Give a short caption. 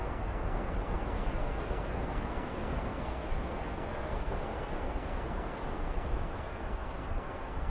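Steady wash of surf with wind buffeting the microphone in a low, uneven rumble.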